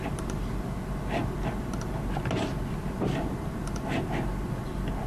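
A few light computer mouse clicks and small knocks over a steady room hum, with one sharper knock about halfway through.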